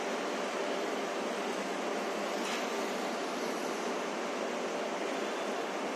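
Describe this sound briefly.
Steady machinery noise in a municipal solid waste sorting plant: an even, rushing din with a faint steady hum underneath, unchanging throughout.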